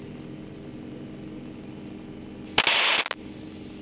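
Yak-52's nine-cylinder M-14P radial engine running steadily at takeoff power during the climb-out, heard from inside the cockpit. About three seconds in, a brief loud burst of noise cuts across it for half a second.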